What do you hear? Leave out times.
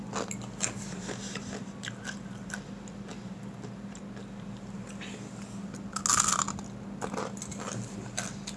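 Mamee Monster dry instant-noodle snack being bitten and chewed: scattered sharp crunches throughout.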